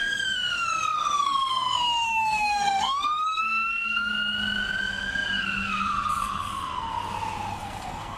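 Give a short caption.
Ambulance siren on a wail setting.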